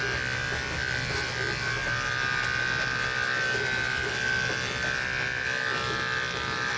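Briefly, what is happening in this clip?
Andis Endurance detachable-blade pet clipper running with a steady buzz as it cuts the hair on a dog's head and face.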